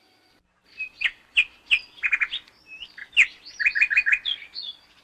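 Birds singing: a quick run of sharp chirps, rapid repeated notes and whistled rising and falling sweeps, starting about half a second in.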